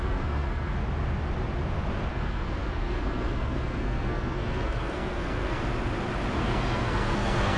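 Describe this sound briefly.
City street traffic heard from a moving bicycle: the steady rumble of car and motorbike engines running and passing.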